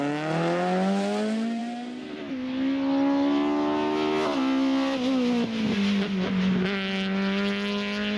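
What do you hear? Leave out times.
Peugeot 206 rally car engine revving hard at racing speed. Its pitch climbs through each gear and drops sharply at several gear changes, and it is held high for long stretches.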